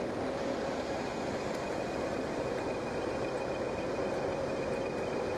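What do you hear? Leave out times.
English Electric Class 20 diesel locomotives running close by in a yard as one moves slowly past: a steady engine drone with a constant high whine over it.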